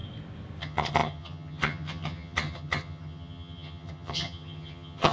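Plastic scoop tapping against a stainless-steel mesh strainer to sift kroto: a run of irregular light clicks. Near the end, a louder clatter as the strainer is set down on the tile floor.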